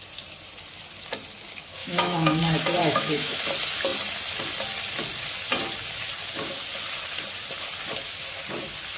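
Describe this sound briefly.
Sliced onions sizzling as they fry in hot ghee in a non-stick frying pan.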